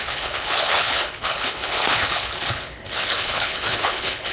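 Clear plastic packaging bag crinkling and crackling as it is handled and opened, with a sharp crackle about two seconds in and a brief lull near three seconds.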